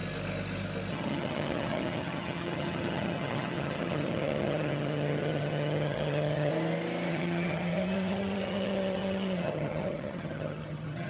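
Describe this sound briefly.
Turbocharged Jeep Wrangler engine on its first start.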